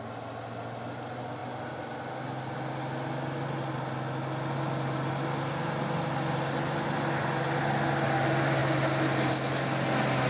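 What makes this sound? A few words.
truck engine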